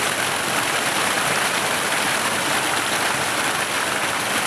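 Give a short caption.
Water in a stream running steadily, an even rushing hiss with no breaks.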